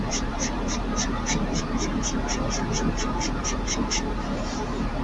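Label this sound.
pencil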